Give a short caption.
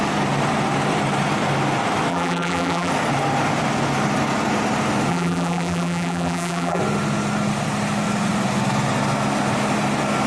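A heavy engine running steadily at an even pitch.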